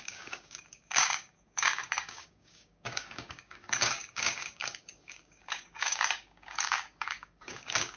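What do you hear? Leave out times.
Sticks of dustless school chalk clinking and clattering against one another as handfuls are taken out of a cardboard box.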